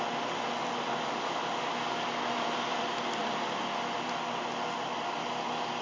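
Diesel railcar idling at a standstill: a steady mechanical hum with a few faint steady tones underneath.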